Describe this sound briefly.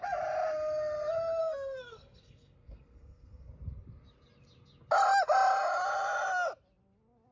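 Roosters crowing.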